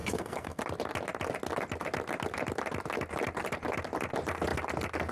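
A small group of people applauding: many separate, irregular hand claps, steady throughout.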